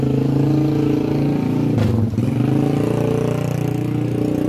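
Motor vehicle engine running loud and close, at a fairly steady pitch, with one short knock or clatter a little over one and a half seconds in.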